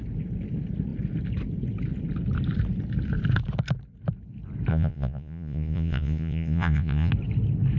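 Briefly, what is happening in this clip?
Muffled underwater rush of a shallow stream as heard by a submerged camera, a dense low noise with scattered sharp clicks and knocks.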